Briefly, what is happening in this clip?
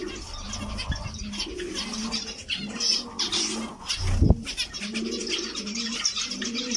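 A flock of zebra finches calling continuously with short, high chirps while feeding, over a low cooing call repeated again and again in the background. A few low thumps.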